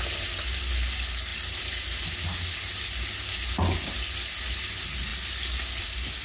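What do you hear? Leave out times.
Chicken pieces searing in butter in a frying pan make a steady sizzle. A handful of sharp knocks and clatters are scattered through it.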